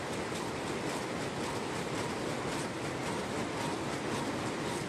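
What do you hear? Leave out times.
Many weaving looms running together, weaving fiberglass insect-screen mesh: a loud, dense, steady mechanical clatter of rapid beats.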